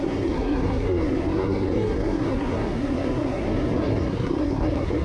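400 cc single-cylinder dual-sport motorcycle engine running at a steady, moderate speed, with small throttle changes about half a second in and again around four and a half seconds in.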